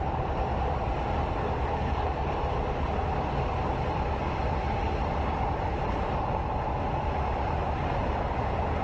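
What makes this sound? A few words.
train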